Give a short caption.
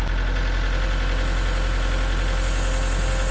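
Kubota L4701 tractor's diesel engine running steadily while the BH92 backhoe's stabilizer and boom levers are worked.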